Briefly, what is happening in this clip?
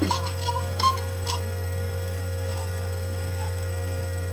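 Steady low electrical mains hum.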